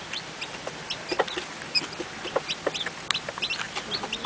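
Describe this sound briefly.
Frizzle Cochin hen clucking softly while her chicks peep in short high cheeps, scattered throughout.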